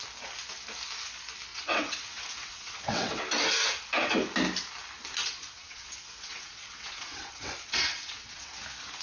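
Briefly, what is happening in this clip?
Pajeon sizzling faintly on a tabletop electric griddle, with sharp clicks and knocks of chopsticks and tableware on top.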